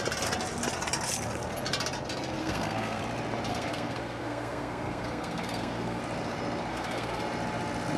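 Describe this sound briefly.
Kubota L4508 tractor's diesel engine running steadily as it drives on steel cage wheels with a rear-mounted ditch-digging implement.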